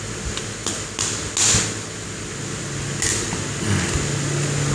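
Hard plastic Play-Doh molds and tools clicking and clattering against the table as they are handled and set down: a few sharp clicks, the loudest about one and a half seconds in. A low steady hum comes in about halfway through.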